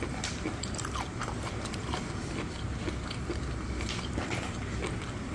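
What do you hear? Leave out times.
A person chewing and eating close to the microphone, with many small scattered mouth clicks and crunches.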